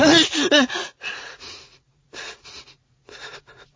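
A man's voice-acted laugh trailing off in the first second, then ragged, labored breathing: six or seven short gasping breaths, over a faint low hum.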